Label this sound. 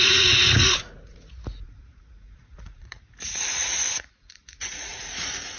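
power drill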